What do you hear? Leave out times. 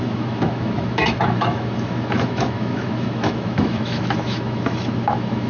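Frying-pan cooking on a gas stove: a steady low hum throughout, with scattered clicks and knocks of a metal spatula and pans against each other.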